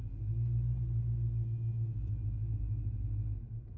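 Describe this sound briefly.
1988 Ford Mustang GT Fox Body's V8 engine running under way, heard inside the cabin with road noise.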